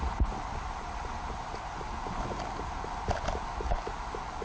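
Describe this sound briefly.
Sound picked up underwater by a submerged camera.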